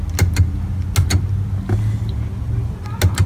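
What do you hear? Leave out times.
Sharp, irregular clicks of a 1971 VW Beetle's headlight switch and turn-signal/dimmer stalk being worked, flicking the headlights between high and low beam, over a steady low hum.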